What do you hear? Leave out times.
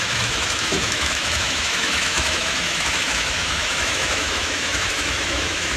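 Model train running on layout track: a steady hiss of wheels rolling on the rails.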